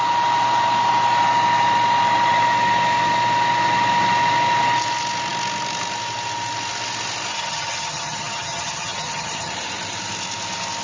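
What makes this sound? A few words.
power sander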